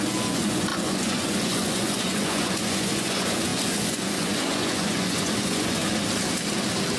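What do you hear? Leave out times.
Hot fat sizzling and bubbling in an iron wok over a gas burner, stirred with a metal spoon.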